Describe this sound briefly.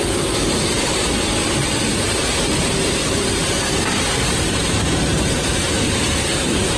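High-speed center-sealing bag-making machine running steadily, a continuous even mechanical hiss as the paper web feeds off the unwind roll through its rollers.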